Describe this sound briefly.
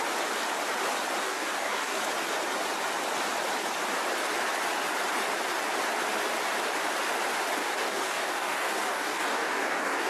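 Small rocky mountain creek rushing over boulders and riffles, a steady even rush of water.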